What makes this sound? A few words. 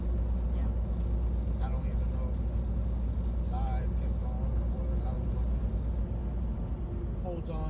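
truck engine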